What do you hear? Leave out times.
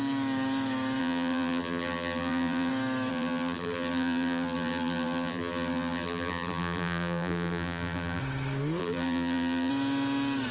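Polaris Pro RMK 800 snowmobile's two-stroke twin engine held at high revs through a wheelie.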